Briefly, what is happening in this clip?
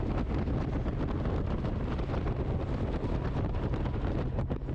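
Steady wind rush on the microphone, mixed with the road and engine noise of a Honda Gold Wing motorcycle cruising at motorway speed.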